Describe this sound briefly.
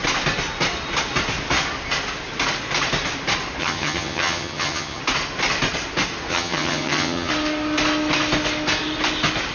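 Indian Railways intercity express passenger coaches rolling past.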